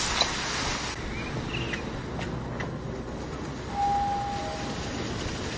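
Steady hiss of pop-up lawn spray sprinklers watering grass, with a few faint ticks and a brief high tone about three and a half seconds in.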